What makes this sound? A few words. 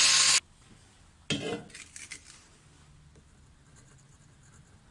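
angle grinder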